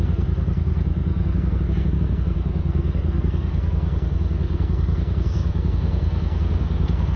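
Polaris RZR side-by-side's engine running steadily at an even pace, heard from inside its open cab.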